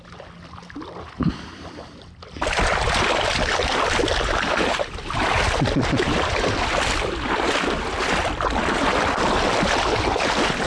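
Splashing of feet wading quickly through shallow river water, with a dog splashing through the shallows alongside. It starts about two seconds in, after a quieter stretch, and goes on as a loud, uneven sloshing.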